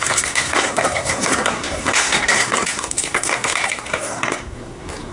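Hollow plastic clicks and clatter from a Zuru 5 Surprise Mini Brands plastic capsule ball being handled and opened, mixed with crinkling of its foil wrappers. It dies down about four and a half seconds in.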